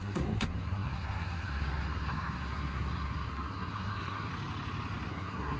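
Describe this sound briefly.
Cummins 6.7-litre turbo-diesel in a Ram 5500 work truck idling steadily.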